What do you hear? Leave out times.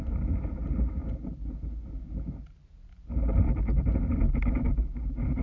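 A motor's steady pitched hum heard underwater.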